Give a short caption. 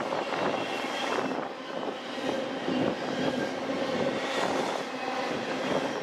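Intermodal freight train of double-stacked container cars rolling past: a steady rumble of wheels on rail, with repeated clacks as the wheels cross rail joints.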